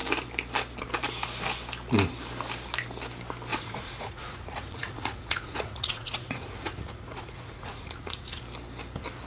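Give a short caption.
A person chewing crispy fried firecracker shrimp and tortilla chips: irregular crunches and wet mouth clicks, with a few sharper crunches standing out.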